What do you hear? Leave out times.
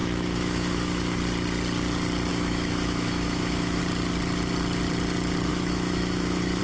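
Timber Harvester bandsaw mill's gas engine running steadily at an even pitch.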